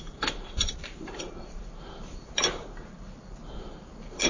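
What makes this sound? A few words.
hand tools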